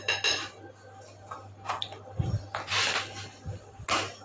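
A few light clicks and taps of kitchenware as a measuring spoon of baking powder is dipped into a bowl of flour: two near the start, then single clicks about three and four seconds in.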